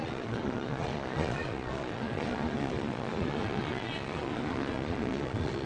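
Passenger train starting to move out of a station, heard from the open coach door: a steady low rumble from the coach, with voices of people on the platform mixed in.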